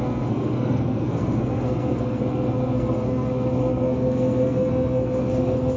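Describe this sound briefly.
Car cruising at highway speed: steady tyre and road noise with an even engine and drivetrain hum.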